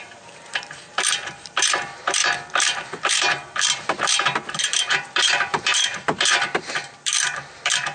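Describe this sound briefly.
Ratchet wrench clicking in quick runs of clicks with short pauses between strokes as a socket on an extension turns the nut on a car's rear toe arm bolt.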